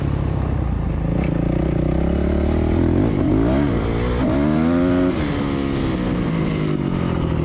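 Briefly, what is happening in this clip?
A Honda CRF dirt bike's single-cylinder four-stroke engine running hard under the rider. Its pitch rises and falls over and over as he opens and closes the throttle and shifts gear, with several quick revs.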